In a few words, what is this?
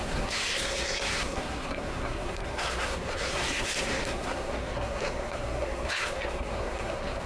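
chewing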